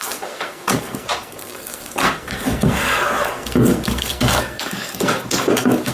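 Hands laying buttery dough into a metal oven tray and pressing it out flat: a series of soft knocks and thuds, with the rub of palms on the dough between them.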